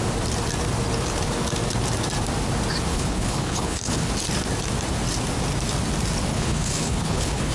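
Small kindling fire of feather-stick shavings and thin split sticks crackling in a folding steel firebox stove. There are sparse light crackles and ticks over a faint steady hiss, with one sharper crackle about three and a half seconds in.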